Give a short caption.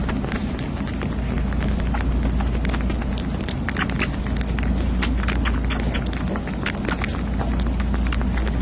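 Bottle-fed kittens suckling and chewing on a bottle nipple: many small, irregular clicks and smacks over a steady low hum.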